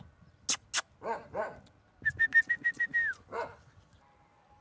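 Dog giving short whines and yelps mixed with sharp clicks, with a quick run of high chirps about two and a half seconds in.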